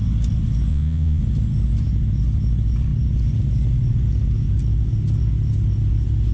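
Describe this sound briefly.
Steady, loud low rumble that holds an even level throughout.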